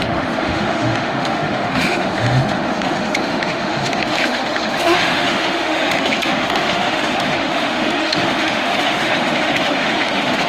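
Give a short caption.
Steady rushing outdoor noise, with scattered small clicks and smacks of someone chewing grilled pig ear.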